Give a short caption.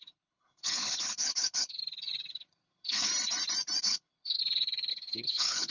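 Female perenjak (prinia) lure call.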